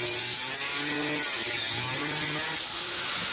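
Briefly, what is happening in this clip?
Electric angle grinder cutting into a metal bar of a go-kart frame: a loud, steady grinding with a high whine.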